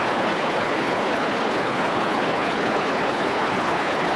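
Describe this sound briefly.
Steady rushing of flowing water, an even unbroken hiss that holds at one level throughout.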